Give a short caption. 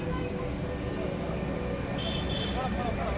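Motorcycle engine running, with faint voices in the background.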